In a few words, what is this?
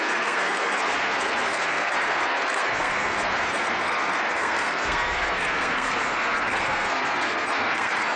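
audience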